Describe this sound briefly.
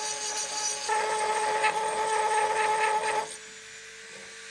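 Handheld rotary tool running at high speed, its bit scouring rust from inside the steel socket of an M1891 Mosin-Nagant bayonet, with a steady whine.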